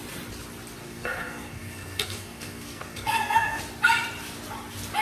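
A dog yipping and whining in short, high calls, in quick groups of two or three, starting about halfway through and coming again near the end.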